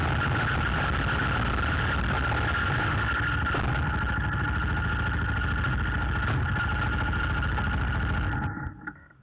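Yamaha Raptor 250 ATV's single-cylinder four-stroke engine running steadily, then cutting off suddenly near the end, leaving a few faint clicks.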